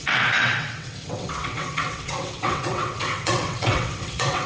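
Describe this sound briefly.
Spoon clinking and scraping in a small pan as a coconut-oil tempering of mustard seeds, dal, chillies and curry leaves is stirred over the gas flame.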